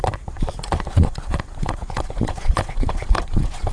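Footsteps on an asphalt path, a few irregular thuds a second, mixed with low bumps from the handheld recording being jostled.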